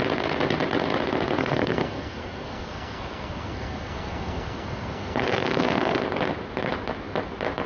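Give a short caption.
Fireworks display.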